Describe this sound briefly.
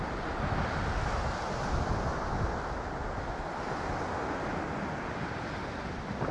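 Ocean surf washing in, with wind buffeting the microphone: a steady rushing that swells and eases.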